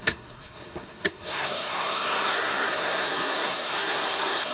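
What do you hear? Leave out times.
Scraping and clicks of hand tools on a mild steel knife blank.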